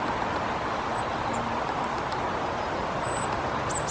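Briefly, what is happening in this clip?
Male great spotted woodpecker chiselling into a pine trunk to dig out a nest cavity: scattered, irregular taps of the bill on wood. Under them runs a steady low background rumble, and small birds give short high chirps now and then.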